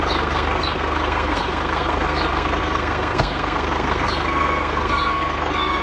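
A vehicle engine running steadily. About halfway through, a reversing beeper starts, beeping about twice a second.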